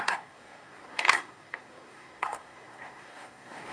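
A few short, soft handling noises: fabric being shifted on a cutting mat and small plastic sewing clips set down with light clicks, spaced out over the first few seconds, then a faint rustle near the end.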